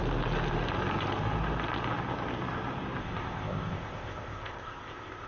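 A car driving away on a rough paved lane: low engine hum under tyre noise with scattered crackles, fading as it goes. The engine hum drops out about three and a half seconds in.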